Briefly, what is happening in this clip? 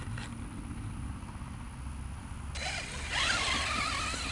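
Arrma Talion 6S electric RC truck driving through tall grass.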